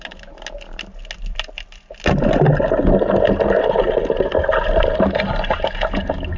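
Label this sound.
water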